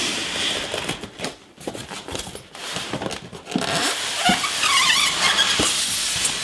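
Polystyrene foam packaging case rubbing and scraping against cardboard as it is handled out of its box, with a few knocks and a burst of high squeaks about four and a half seconds in.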